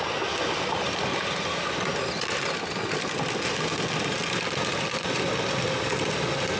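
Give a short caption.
Electric drive motors and gearboxes of a custom Power Wheels ramp truck whining steadily while it hauls two ride-on toys on its flatbed, wheels rolling on pavement. The sound grows gradually louder.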